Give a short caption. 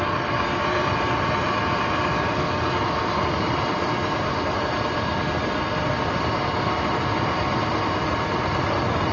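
Sur-Ron X electric dirt bike riding along a road.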